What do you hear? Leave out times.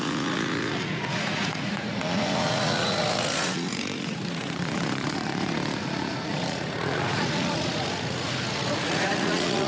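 Several small 110cc dirt bike engines running and revving on the track, their pitch rising and falling as the riders open and close the throttle.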